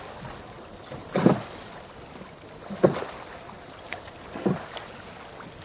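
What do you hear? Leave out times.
Oars rowing a small wooden boat.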